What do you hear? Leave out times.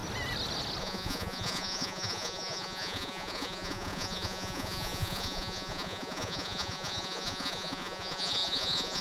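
Outdoor nature ambience: a continuous high chirping chorus.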